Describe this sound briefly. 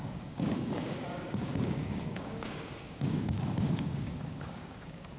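Softballs or baseballs bouncing on a hardwood gym floor and smacking into leather fielding gloves during a short-hop fielding drill.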